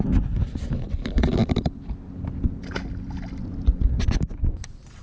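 A small bass tossed back into the lake, splashing into the water beside the boat. Handling clicks and rustles come over a steady low hum and a rumble of wind on the microphone.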